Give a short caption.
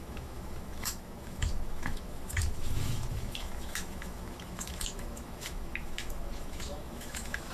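Irregular clicks and ticks of a metal-frame mecha action figure's jointed parts as it is handled and posed, with low, muffled rubbing and bumps from the gloved hands gripping it.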